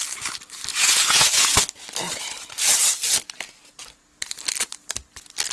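Cardboard backing of a plastic blister pack being torn open by hand: two long, loud rips about a half and two and a half seconds in, then short crinkling and crackling of the packaging.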